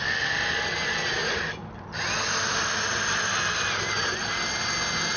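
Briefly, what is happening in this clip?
Cordless drill spinning a wire cup brush against the rusty steel backing plate of a drum brake, scrubbing the shoe contact points clean.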